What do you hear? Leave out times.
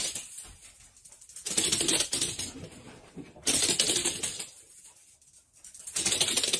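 Puppies' claws clattering on a wooden floor in a series of short scampering runs.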